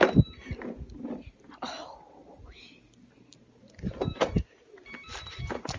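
A series of thumps and knocks as a person falls while attempting a riding trick and the phone filming is jostled: one loud knock right at the start, another cluster about four seconds in, and a few more near the end, with rustling handling noise between.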